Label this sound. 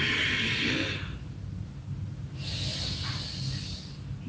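breathing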